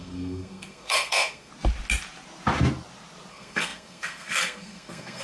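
Scattered sharp clicks and soft thumps: the switch on a power strip being clicked and the setup handled, with soft footsteps on a wooden floor. A faint short hum comes in the first second.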